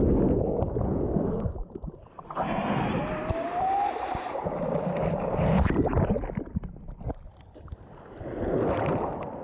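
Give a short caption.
Breaking surf churning and splashing around a camera held right at the water's surface, rising and falling in loud surges as waves wash through.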